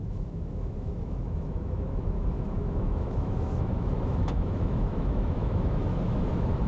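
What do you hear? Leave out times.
Cabin noise of a Cupra Born VZ electric car accelerating flat out from 0 to 100 km/h.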